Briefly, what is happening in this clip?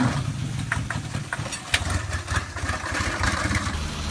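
A run of vehicle sounds.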